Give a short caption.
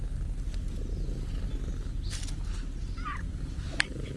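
Calico cat purring steadily.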